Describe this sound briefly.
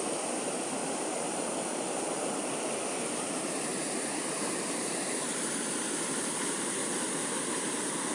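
Muddy floodwater spilling over the spillway of a small concrete dam and crashing onto rocks below, a steady rushing: the reservoir is full and overflowing after rain.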